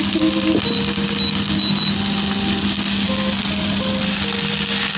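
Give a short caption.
Minced garlic sizzling in oil in a ceramic nonstick frying pan.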